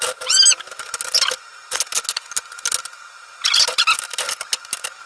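Steel plate and pulley parts being handled on a metal workbench: a squeak of metal rubbing under half a second in, then scattered clinks and scrapes in three short clusters as the plate is moved over the bolt.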